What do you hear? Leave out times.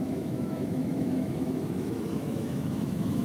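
Steady low roar of a gas burner heating a converted beer-keg pot of water.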